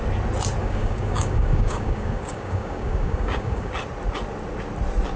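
A person chewing raw cucumber with the mouth closed: a series of short, crisp crunches, roughly one or two a second, over a low mouth rumble.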